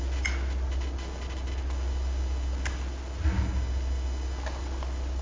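A few faint, sharp clicks from a computer mouse and keyboard as on-screen text boxes are moved and copied, the loudest about half a second in, over a steady low electrical hum.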